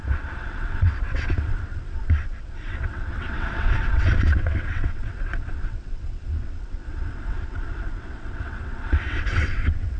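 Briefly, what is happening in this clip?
Skis hissing through deep powder snow in repeated turns, with wind rumbling and buffeting against a body-worn camera's microphone, giving irregular low thumps.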